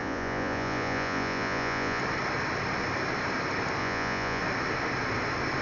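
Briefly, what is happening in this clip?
Steady background noise.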